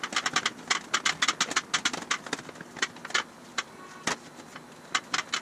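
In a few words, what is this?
aluminum panel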